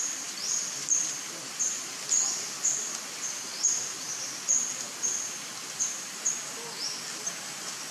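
A small bird repeating a short, high-pitched chirp, each note sweeping quickly upward, about twice a second, stopping about three-quarters of the way through, over faint steady forest background noise.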